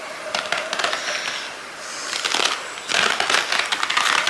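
Self-adhesive elastic bandage crackling as it is pulled off the roll and wrapped around a foot. Faint scattered crackles at first, then a dense run of crackling from about two seconds in.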